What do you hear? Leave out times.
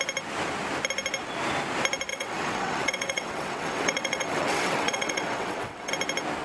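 Hong Kong pedestrian crossing signal's audible tick beeping rapidly.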